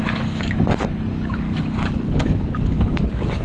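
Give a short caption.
Sea water slapping against a small wooden outrigger boat, with scattered sharp knocks and clicks from the hull and gear.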